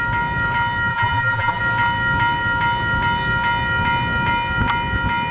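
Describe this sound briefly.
Grade-crossing warning bell ringing in quick, regular strokes.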